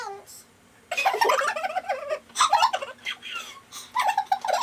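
Two women giggling and laughing in repeated bursts, starting about a second in. At the very start, a short squeaky voice sound falling in pitch.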